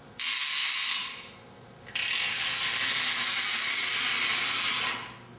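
Pull-back toy car's spring motor whirring: a short whir as the car is pulled back to wind the spring, then about a second later a longer whir as it is released and runs off, dying away near the end.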